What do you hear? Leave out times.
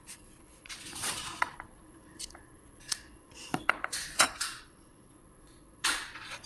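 Small plastic Lego bricks handled and pressed together.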